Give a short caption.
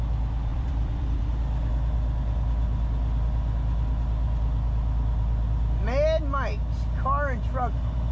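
Semi-truck's diesel engine and road noise heard from inside the cab while driving.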